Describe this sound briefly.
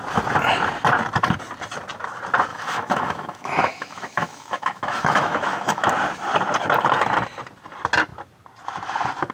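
Cardboard box and clear plastic packaging handled and pulled apart as a diecast model car is taken out.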